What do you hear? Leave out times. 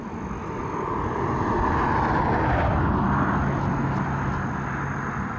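A motor vehicle passing along the road.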